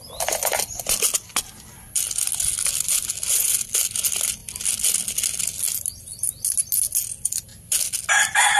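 Metal coins clicking and clattering as a hand rummages through a small box full of coins. Near the end a rooster crows.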